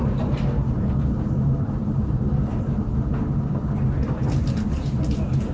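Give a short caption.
Steady low mechanical hum, with faint talking over it in places.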